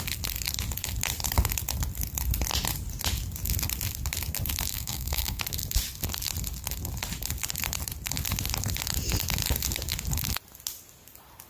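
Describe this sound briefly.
Split-log campfire crackling, with frequent sharp pops.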